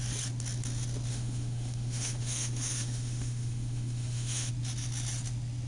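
Several brief high whirs from the model's servos driving the rudder and tail wheel, over a steady low hum.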